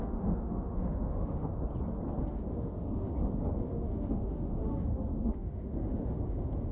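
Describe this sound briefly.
Thunderstorm with heavy rain and wind: a steady, deep rumble with faint ticks of drops, which begins abruptly.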